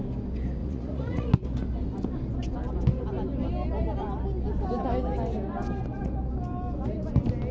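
A volleyball being struck in a passing exchange: three sharp slaps of ball on forearms and hands, a second or more apart, over several people talking.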